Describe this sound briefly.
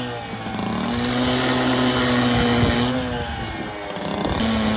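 Two-stroke gas cut-off saw running near full revs, its abrasive wheel grinding through the rusted steel corner of a boat ramp.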